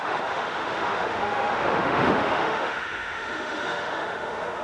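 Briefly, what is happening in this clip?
Wind buffeting the camera microphone and board edges scraping over packed snow while riding downhill.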